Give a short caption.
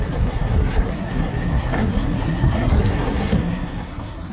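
Small outboard motor on an inflatable dinghy running at low speed: a steady low rumble.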